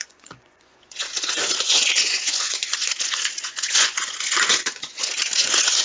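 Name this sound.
plastic wrapper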